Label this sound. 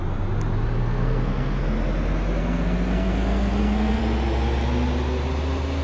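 air conditioner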